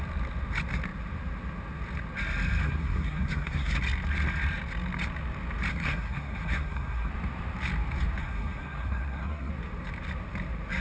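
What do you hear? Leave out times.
Wind rushing over the onboard camera of a Parkzone Radian Pro RC glider in flight: a steady low rumble with scattered short clicks.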